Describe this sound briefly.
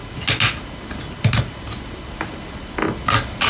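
Irregular small plastic clicks and taps from batteries being fitted into the battery compartment in the hand grip of a Grundig VCC 9773 vacuum cleaner.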